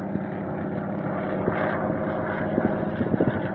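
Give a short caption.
Single-engine propeller firefighting air tanker flying low overhead.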